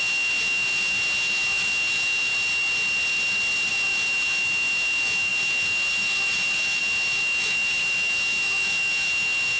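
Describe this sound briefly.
CNC mini router spindle running at speed while an end mill cuts carbon steel: a steady high-pitched whine over a constant hiss of cutting.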